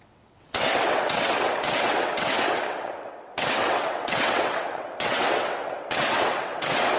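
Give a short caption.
A shot-timer beep.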